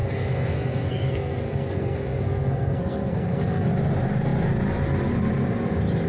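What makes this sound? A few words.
machine hum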